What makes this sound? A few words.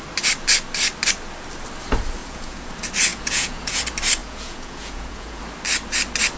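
charcoal drawing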